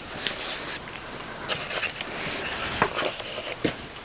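Pages of a glossy album photobook being handled and turned, with soft paper rustles and a few light clicks and taps, the sharpest about three seconds in and again shortly before four seconds.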